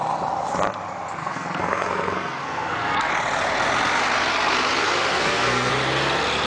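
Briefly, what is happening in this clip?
Volvo FH tractor unit's diesel engine pulling hard through the gears, its pitch climbing in steps and dropping back at each shift, the exhaust stacks loud and smoking.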